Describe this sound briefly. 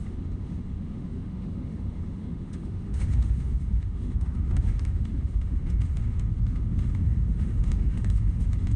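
Cabin sound of an Airbus A320-family airliner landing.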